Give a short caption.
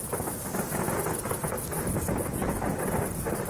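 Fireworks display: shell bursts going off in a dense, continuous run of booms and sharp bangs.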